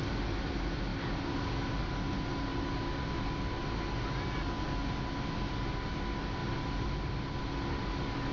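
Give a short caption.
Jet airliner engines and airflow heard from inside the cabin during the climb after takeoff: a loud, steady rumble with a constant hum.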